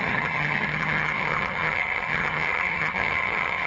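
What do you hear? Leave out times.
BMW 2002 race car's four-cylinder engine at high revs, heard from inside the cockpit, loud and continuous.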